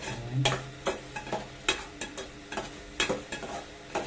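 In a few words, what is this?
frying pot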